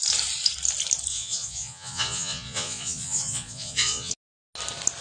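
Besan-battered green chillies deep-frying in hot oil in a steel kadai: a steady hissing sizzle with crackles. It cuts out completely for a moment about four seconds in.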